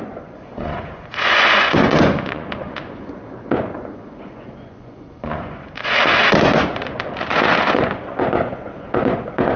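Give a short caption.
Aerial fireworks going off.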